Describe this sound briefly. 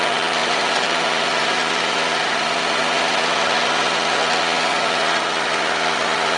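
Small motor running steadily, driving a model tractor's rotary brush sweeper: an even, unbroken mechanical hum.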